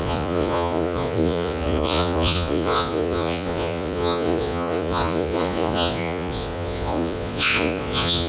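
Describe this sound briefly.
Close-up mouth sounds of chewing soft boiled purple sweet potato.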